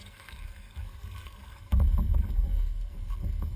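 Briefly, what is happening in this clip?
Thumps and knocks on a sea kayak's hull as the rod and paddle are handled.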